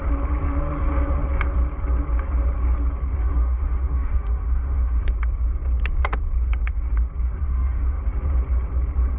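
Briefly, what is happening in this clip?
Mountain bike ride heard through a GoPro action camera: a steady loud low rumble of wind and rolling tyres, with scattered sharp clicks and knocks from the bike rattling over rough ground.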